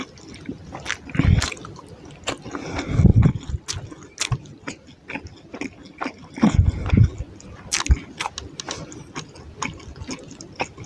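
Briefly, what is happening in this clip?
Close-miked wet eating sounds: chewing and lip smacking as fish curry and rice are eaten by hand, in many short clicks. A few louder low thumps stand out.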